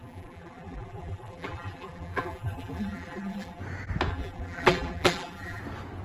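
Chef's knife chopping tomatoes on a plastic cutting board: a few scattered knife strikes on the board, the two loudest about five seconds in.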